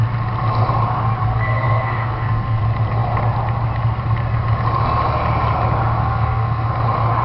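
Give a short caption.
Road traffic heard through a camera fixed to the outside of a car: a steady low engine hum.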